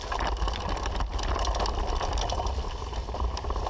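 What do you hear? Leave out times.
A mountain bike ridden fast over a bumpy dirt forest track: wind rumbling on the bike-mounted camera's microphone, with tyre noise and knocks and rattles as the bike hits bumps.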